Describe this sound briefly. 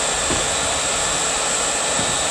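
A cordless electric power tool runs steadily with a high whine.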